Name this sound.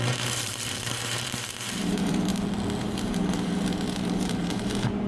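arc welder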